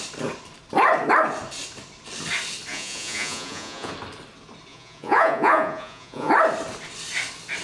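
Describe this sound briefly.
Yorkshire terrier play-barking in short bursts of one or two barks, several times over, with small clicks and taps in between.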